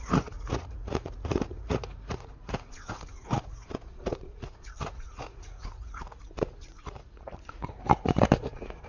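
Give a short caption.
Close-miked biting and chewing of a crunchy yellow-green ball treat on a stick.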